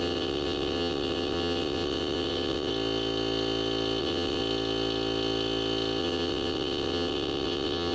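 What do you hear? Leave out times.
Craftsman V20 cordless brushless pancake air compressor running steadily, a constant machine hum with no change in pitch, as its battery-driven pump fills the 2.5-gallon tank toward the 125 PSI cut-off.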